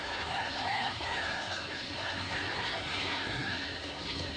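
Chickens calling: a rooster crowing and hens clucking, a string of short calls that rise and fall in pitch, most of them in the first half.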